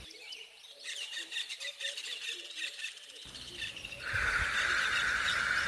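Forest ambience of birds chirping and calling. About two-thirds of the way in, a steady high hiss or buzz comes in and becomes the loudest sound.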